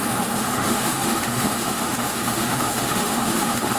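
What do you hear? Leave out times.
Manatee mini portable washing machine running its wash cycle: the impeller churns the water in the tub with a steady sloshing rush over a low motor hum.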